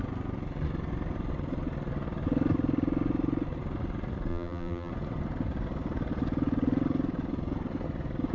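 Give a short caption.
KTM 350 EXC-F dirt bike's single-cylinder four-stroke engine running on a trail. It pulls hard in about seven bursts of throttle and drops back to lower running between them, with a few knocks and rattles.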